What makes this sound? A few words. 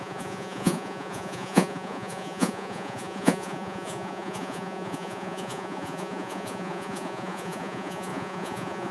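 knock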